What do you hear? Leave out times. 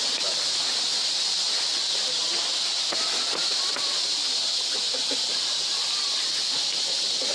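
Steady high-pitched drone of forest insects.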